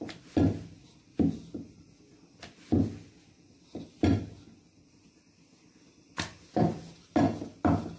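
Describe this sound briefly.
Wooden rolling pin rolling dough thin on a round marble board: a string of short knocks and rubs as the pin is pushed back and forth.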